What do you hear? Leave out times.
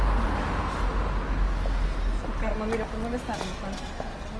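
Road traffic on a city street.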